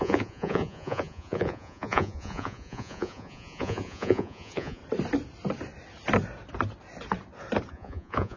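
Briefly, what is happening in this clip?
Footsteps on timber stairs and a wooden boardwalk.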